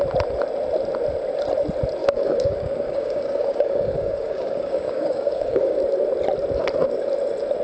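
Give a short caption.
Muffled underwater sound through a waterproof compact camera's microphone: a steady dull rush with scattered clicks and knocks.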